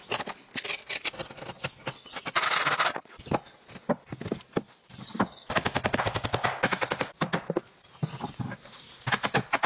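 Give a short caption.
Carpentry on wooden boards: many sharp knocks, like hammer blows on timber, broken by several longer rasping stretches, like a hand plane taking shavings off a board.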